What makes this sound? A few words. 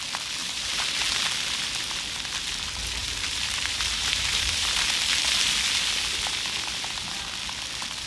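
fountain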